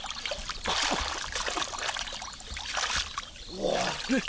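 Shallow muddy water splashing and sloshing in irregular strokes as hands grope through it for catfish.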